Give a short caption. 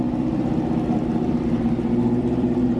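The race-prepared four-cylinder engine of a 1969 BMW 2002 idling steadily.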